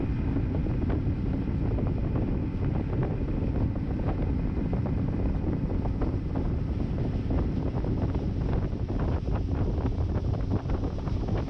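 Wind buffeting the microphone over a bass boat running at speed, its Mercury outboard a steady hum beneath the rush of water along the hull. Loud and unbroken.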